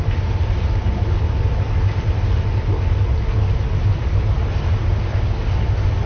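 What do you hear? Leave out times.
Steady low rumble of the MV Seaventure under way at slow cruising speed, with a faint steady machinery hum over it.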